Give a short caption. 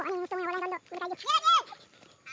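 Several voices shouting and whooping in short, high calls that rise and fall, one after another and sometimes overlapping.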